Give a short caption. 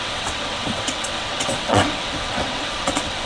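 A few faint computer mouse clicks.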